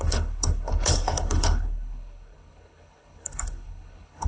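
Typing on a computer keyboard: a quick run of keystrokes over the first two seconds, a pause, then a few more keystrokes near the end.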